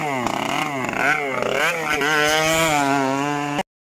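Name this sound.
model boat engine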